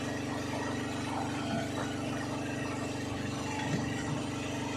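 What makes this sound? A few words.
boat engine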